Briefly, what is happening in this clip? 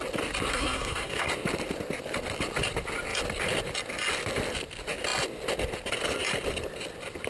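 Alpine touring skis scraping over snow on a downhill run, a quick irregular series of swishes from turn after turn.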